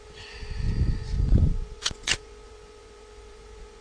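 Two sharp computer-mouse clicks about a quarter second apart, a couple of seconds in, over a steady faint electrical hum. A brief low rumble comes just before the clicks.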